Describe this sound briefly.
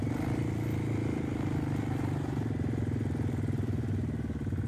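ATV engine close by.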